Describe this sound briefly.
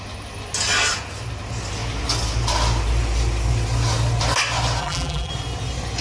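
Irregular hammer blows on metal, some ringing, at an uneven pace.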